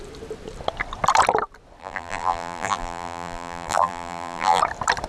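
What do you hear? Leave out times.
Underwater sound heard through an action camera's waterproof housing: a muffled steady hum with scattered clicks and crackles.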